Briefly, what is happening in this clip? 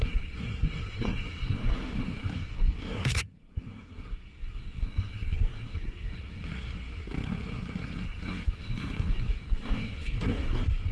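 Dirt bike engine revving up and down as it is ridden hard through a tight woods trail, with the bike clattering over the rough ground.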